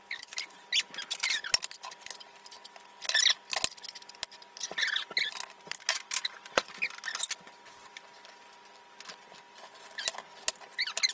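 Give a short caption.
Kitchen prep sounds from baking utensils in a metal cake pan and on a wooden cutting board: scattered scrapes, taps and short squeaks.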